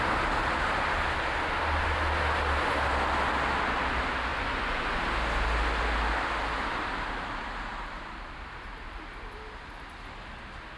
cologne, gladbacherstrasse, unterführung
mittags in unterführung, taubengurren aus zahlreichen nestern dazu heftiger strassenverkehr
soundmap nrw - social ambiences - sound in public spaces - in & outdoor nearfield recordings